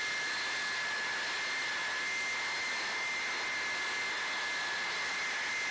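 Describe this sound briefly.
Boeing B-52's eight Pratt & Whitney TF33 turbofan engines running at low power on the ground: a loud, steady high-pitched whine over a jet rush.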